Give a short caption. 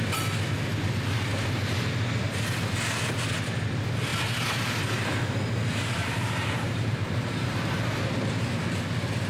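Freight train boxcars rolling past close by: a steady low rumble of wheels on rail.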